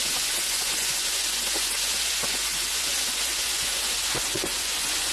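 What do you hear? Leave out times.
Chopped leeks, celery, green onion and red pepper sizzling in oil in a frying pan at low heat, stirred with a wooden spoon: a steady hiss with a few light taps of the spoon.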